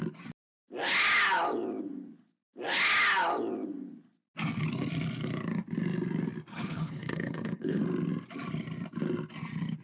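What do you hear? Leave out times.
Big-cat calls spliced together from several recordings.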